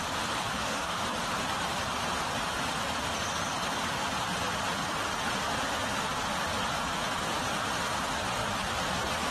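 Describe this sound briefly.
Sespe Creek, a mountain stream, running over rocks with a steady, even rush of water. A bird gives short high chirps now and then through the first two-thirds.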